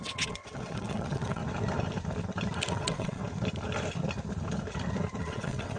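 Stainless stovetop percolator perking over a stick fire: a steady low bubbling gurgle as the water boils up through the basket, with scattered faint clicks.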